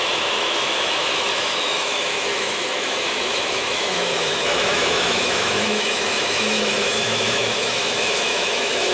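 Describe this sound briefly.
Portable table saw running steadily, its blade ripping a long mahogany board lengthwise in one continuous pass.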